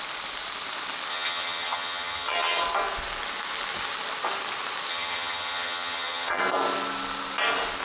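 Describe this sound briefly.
Vegetables and meat sizzling steadily in a wok during a stir-fry, with three short ringing metal knocks.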